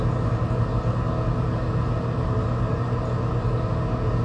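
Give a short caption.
Steady electrical hum of a small motor, with a low drone and fainter higher tones, unchanging throughout.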